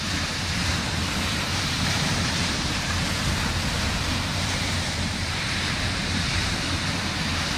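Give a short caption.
Low, steady, fast-pulsing throb of a boat engine on the river.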